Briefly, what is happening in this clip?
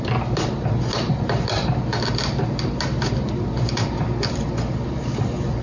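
Irregular light metal clicks and taps from a Zassenhaus hand-crank coffee mill as its crank nut is loosened and the grind adjustment turned toward fine.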